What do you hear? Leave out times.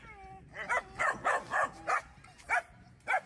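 Puppies barking repeatedly in quick runs of short, sharp barks.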